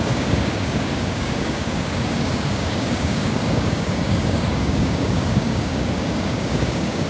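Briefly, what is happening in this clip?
Heavy surf of a rough sea during a severe sea surge, waves breaking and washing over a rock seawall in a steady roar of water, with wind buffeting the microphone.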